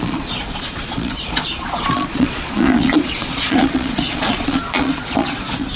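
Calf sucking and slurping milk from a bucket: irregular wet smacks and clicks, with several sharper ones in the second half.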